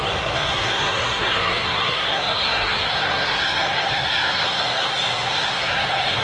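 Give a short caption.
Boeing 757's twin jet engines at taxi power as the airliner rolls past and turns toward the runway: a steady jet whine over a low rumble, its tones slowly rising and falling in pitch as the aircraft moves and turns.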